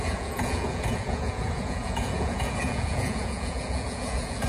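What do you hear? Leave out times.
A diesel-electric multiple unit (DEMU) train passing close by, its wheels rumbling steadily and clicking over the rail joints.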